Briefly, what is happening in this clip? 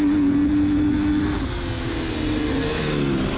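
Husqvarna motocross bike's engine heard close up from on board, running hard at high revs. Several times the pitch drops briefly and climbs again as the throttle is shut and reopened.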